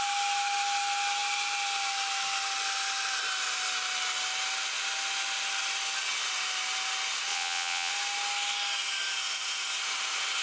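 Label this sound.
CNC router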